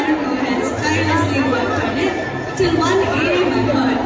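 Many voices chattering at once in a large hall, with no single speaker standing out.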